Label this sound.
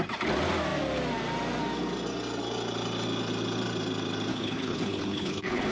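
jet ski engine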